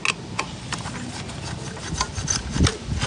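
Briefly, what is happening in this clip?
Hands working in an electric scooter's battery compartment: scattered clicks, knocks and rattles of the plastic deck, wires and connectors being handled, with a few duller thumps.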